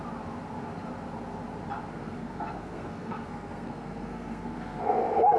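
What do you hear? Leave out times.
Steady mechanical hum inside a tower crane cab.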